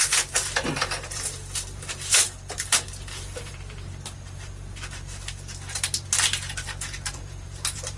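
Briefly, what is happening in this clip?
Tape and insulation sheeting being peeled and torn off a water pipe by hand, in irregular bursts of ripping and crackling with small clicks and knocks, over a steady low hum.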